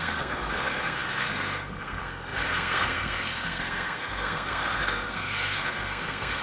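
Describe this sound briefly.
Oxy-acetylene cutting torch blasting its cutting oxygen through a rusted steel bumper bracket, with a loud steady hiss.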